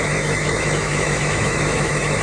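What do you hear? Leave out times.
Countertop blender with a glass jug running steadily, blending mango pieces, milk and ice cream into a shake.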